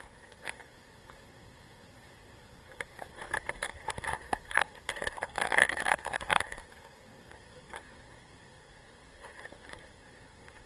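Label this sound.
underwater crackling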